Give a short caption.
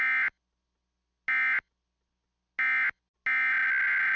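Emergency Alert System signalling tones.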